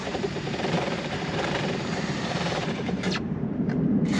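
Aerosol chain wax hissing as it is sprayed onto a motorcycle chain, pausing for about a second near the end before the spray starts again. Underneath, the chain ticks quickly over the rear sprocket as the raised rear wheel turns.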